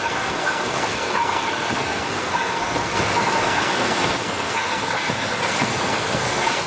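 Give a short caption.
Concrete roof tile plant machinery running: a steady, dense rumble and clatter with a faint steady whine, as from a belt conveyor and mixing equipment carrying concrete mix.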